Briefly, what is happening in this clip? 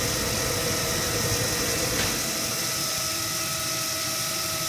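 Small electric pump motor running steadily, a whine over a rough hum.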